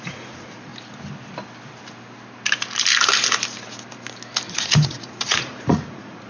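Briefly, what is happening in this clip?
Booster packs and plastic inserts crinkling and rustling as they are taken out of Pokémon mini tins, with scattered clicks and light knocks of the metal tins.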